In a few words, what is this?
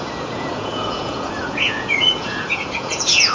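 songbird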